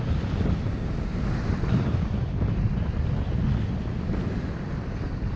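Steady wind buffeting the head-mounted camera's microphone at riding speed, over the hiss of a snowboard sliding on groomed snow.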